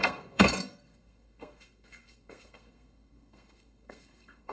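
Kitchenware clattering around a mixing bowl: two sharp knocks within the first second, then only faint, scattered taps and clicks.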